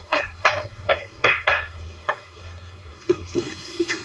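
A metal spoon knocking sharply about seven times against the plate and the rim of an aluminium pressure cooker, shaking ground spices into the pot. About three seconds in, the spoon starts stirring the masala frying in oil, with a steady sizzle and scraping against the pot.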